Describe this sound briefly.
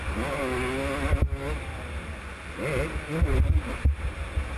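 Motocross dirt bike engine revving up through the gears and dropping back, its pitch climbing and falling several times. Heavy wind rumble and a few sharp knocks hit the helmet-mounted microphone.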